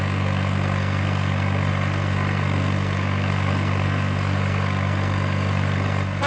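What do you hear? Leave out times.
A large truck's engine running steadily.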